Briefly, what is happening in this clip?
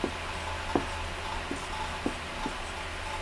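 Marker pen writing on a whiteboard: scattered light ticks and taps as the strokes are made, over a steady low hum.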